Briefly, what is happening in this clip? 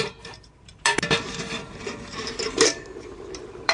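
A steel plate lid handled with metal tongs, clinking and scraping against the rim of a metal cooking pot several times, each clink ringing briefly.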